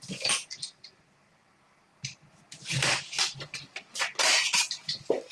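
Trading card pack packaging being opened and handled: a string of short, sharp crackles and rustles, the loudest just before the end.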